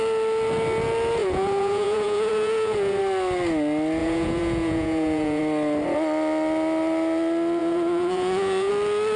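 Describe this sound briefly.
Racing superbike engine heard from onboard the bike, its revs climbing steadily in each gear and dropping sharply at gear changes and on braking into corners, several times over, with patches of rushing noise.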